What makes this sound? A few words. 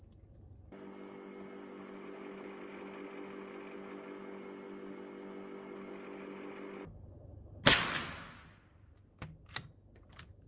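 rifle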